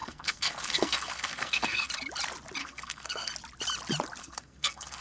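Irregular water splashing and dripping as a hooked perch thrashes at the surface while being landed.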